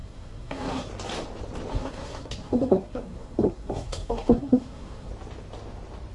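Rustling, then a handful of short soft knocks and a few sharp clicks as wrapped gift boxes and the base of an artificial Christmas tree are handled.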